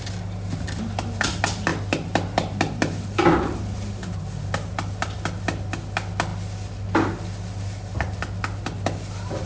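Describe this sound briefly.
Halved pomegranate held cut side down over a steel bowl and struck on its back with a knife to knock the seeds loose.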